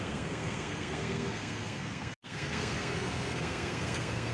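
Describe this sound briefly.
Heavy diesel trucks passing on a city road amid general traffic: engine drone and tyre noise.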